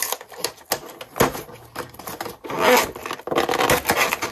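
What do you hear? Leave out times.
Toy packaging being torn and crinkled open.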